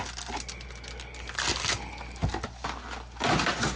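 Bowman Platinum baseball card pack wrappers crinkling and rustling as they are handled, in small scattered crackles with a louder crinkle about three and a half seconds in.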